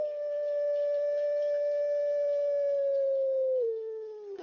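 Puter pelung dove (long-calling Barbary dove, Streptopelia risoria) holding the long drawn-out final 'kwok' note of its call: one steady hooting tone lasting about four and a half seconds, which steps down in pitch near the end and then stops.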